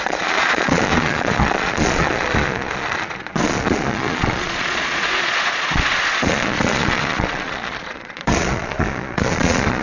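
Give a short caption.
Aerial fireworks shells bursting in quick succession: a dense run of sharp bangs over continuous crackling.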